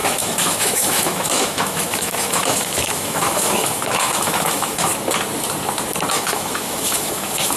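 Five-week-old Labrador puppies' claws clicking and pattering irregularly on a tiled floor as they scramble and jostle, with now and then a high little squeak.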